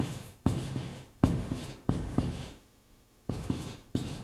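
Marker pen writing on a whiteboard: about seven short, faint strokes with brief pauses between them.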